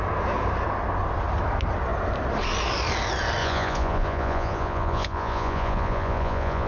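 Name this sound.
tackle box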